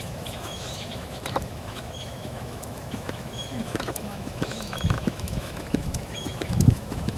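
A ridden horse's hoofbeats on a sand arena, soft thuds and clicks that grow louder and more frequent over the last couple of seconds. A faint short high chirp repeats about every second and a half.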